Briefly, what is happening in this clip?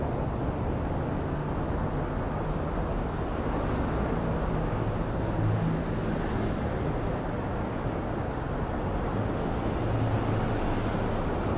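Steady rush of city road traffic, cars passing on the street beside the pavement with a low engine hum that swells and fades a little.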